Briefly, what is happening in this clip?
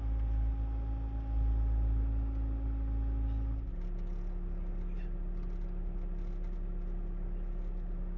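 Diesel engine of a Bobcat T66 compact track loader running under hydraulic load, heard inside the cab, while it is worked to free it from tangled tree branches.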